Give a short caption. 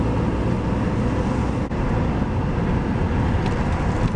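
Steady road and wind noise of a moving car, heard from inside the cabin, with a faint steady hum.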